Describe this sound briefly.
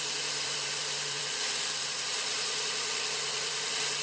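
Cuttronix CM-10S3 core drill motor (230 V single-phase, 3.0 kW) running under load as its 200 mm core bit cuts down into the slab. It makes a steady, unchanging drone with a high hiss.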